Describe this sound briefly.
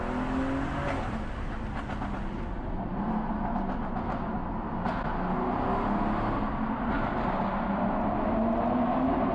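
Tuned BMW M135i's turbocharged straight-six heard from inside the cabin under acceleration, its pitch climbing through the revs.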